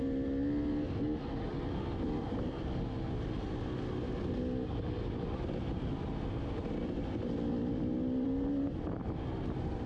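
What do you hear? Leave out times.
Dirt bike engine heard on board the moving bike, its pitch rising and falling again and again as the throttle is opened and backed off along a rough trail, over a steady rush of wind and riding noise.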